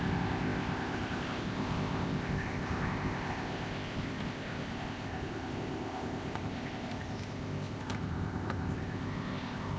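Street traffic: a steady engine rumble with a low hum as cars drive past.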